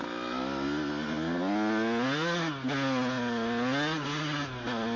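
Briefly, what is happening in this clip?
Honda CR125's single-cylinder two-stroke engine, heard from the rider's helmet, revving up and down over and over as the throttle is opened and closed on a trail ride.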